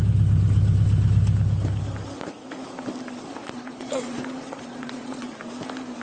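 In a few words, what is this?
rumble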